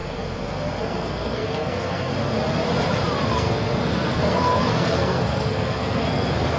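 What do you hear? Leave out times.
Cabin sound of a Volvo 7000 city bus gathering speed from a stop: engine and transmission running under road noise, with whines that shift in pitch.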